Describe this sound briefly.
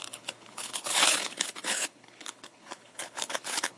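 X-Acto hobby knife cutting tabs out of a foam wing: an irregular string of short scratchy clicks and crackles as the blade works through the foam.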